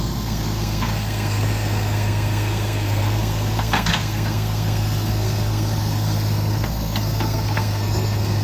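JCB 3DX backhoe loader's diesel engine running steadily while the backhoe arm digs into a mound of soil, with a few short knocks, the loudest about four seconds in.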